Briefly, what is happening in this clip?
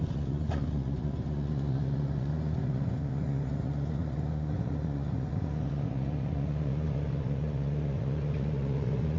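A 1966 Chevrolet Corvette's V8 running through its side exhaust pipes, idling steadily.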